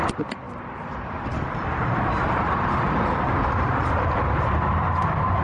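Steady outdoor traffic noise, with two sharp clicks about half a second in.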